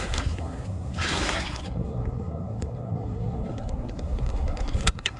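A hooked bowfin thrashing and splashing at the water's surface beside a boat, with a rushing splash about a second in and a few sharp clicks near the end, over a steady low rumble.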